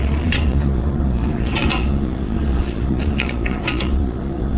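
Scattered faint clicks and light rattles from a caster wheel being twisted by hand onto its threaded stem in a metal tube leg, over a steady low background.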